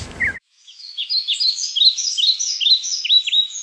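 A bird singing a rapid series of short, high chirps that slide downward, several a second, starting about a second in after a brief drop to silence.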